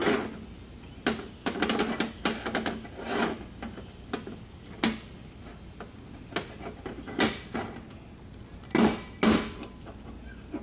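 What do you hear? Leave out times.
Irregular clicks and taps of metal automatic-transmission parts being handled on a workbench as sealing rings are worked into their grooves.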